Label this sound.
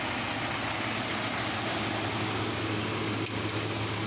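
truck engine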